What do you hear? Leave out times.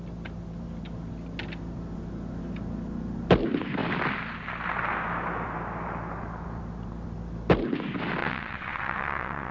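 Military rifles firing single shots on an open range.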